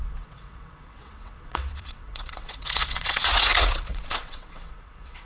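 Trading cards being handled: stiff cards sliding and rustling against each other as a stack is flipped through, with small clicks and a louder crinkly rustle about three to four seconds in.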